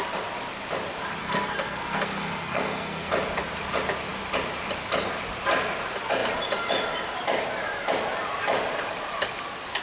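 Black-rumped flameback woodpecker pecking at a tree branch: sharp, irregular wooden taps, about two a second.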